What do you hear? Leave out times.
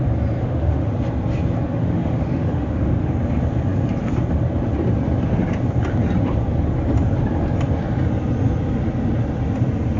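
Pickup truck driving off-road, heard from inside the cab: a steady low engine and tyre rumble, with a few light knocks and rattles here and there.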